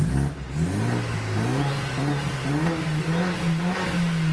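BMW 320i engine heard from inside the cabin, accelerating: its pitch climbs in the first second or so, holds high, then falls away near the end.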